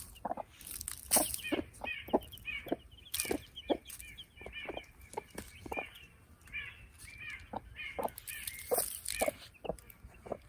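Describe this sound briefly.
Hens clucking in quick, soft runs while ten-day-old chicks peep high above them, with a few sharp clicks close to the microphone.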